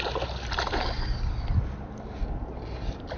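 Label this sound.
fish splashing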